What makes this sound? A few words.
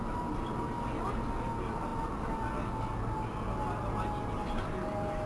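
trolleybus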